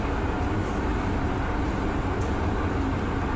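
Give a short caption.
MTR M-train, a Metro-Cammell electric multiple unit, running on the line: a steady rail rumble with a constant low hum.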